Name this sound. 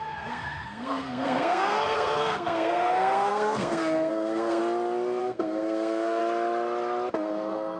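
race car engine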